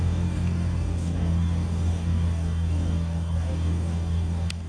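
Diesel engine of a Ford Cargo truck running at low revs, a steady low drone that holds one pitch. A single sharp click near the end.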